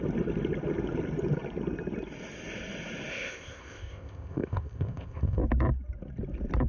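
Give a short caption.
Scuba regulator breathing heard underwater.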